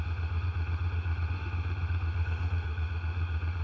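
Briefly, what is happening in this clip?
Vehicle engine running at a steady cruising speed, a strong low hum that does not change, mixed with road noise from the moving vehicle.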